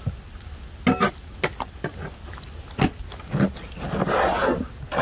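Heavy cleaver chopping raw liver on a wooden cutting board: a handful of sharp knocks, the loudest about two and a half seconds in, followed by a brief rustling scrape.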